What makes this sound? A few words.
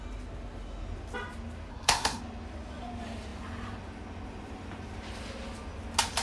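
clicks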